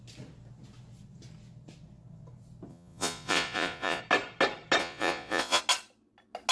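Hammer striking a flat punch to drive the old crankshaft seal out of a Honda K24 engine's aluminium timing chain cover: a quick run of sharp metallic taps, about three or four a second, starting about three seconds in, pausing briefly and then resuming near the end.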